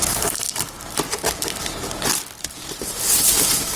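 Cardboard shipping box being handled and opened: irregular crackling of cardboard and plastic wrap with sharp snaps, the loudest about a second and two seconds in.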